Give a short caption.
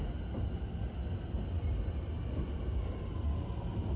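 Electric commuter trains running through a station on the Sotetsu Line.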